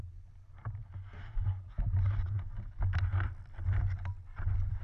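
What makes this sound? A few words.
water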